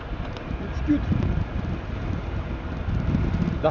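Wind buffeting the microphone of a bike-mounted camera while riding along a road, a steady low rumble that rises and falls in gusts.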